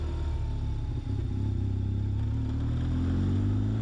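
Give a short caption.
BMW R1200GS flat-twin boxer engine under way, heard from the windshield mount, with wind and road noise.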